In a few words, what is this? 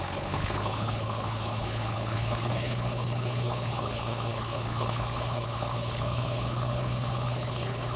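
backhoe loader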